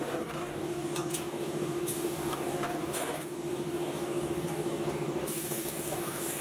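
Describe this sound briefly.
A 5-gallon bottle rinsing-filling-capping machine running with a steady motor hum.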